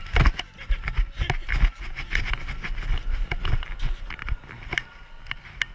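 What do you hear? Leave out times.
Footsteps and jostling of a body-worn action camera as a person runs on paving: irregular thumps and clicks with rumble on the microphone.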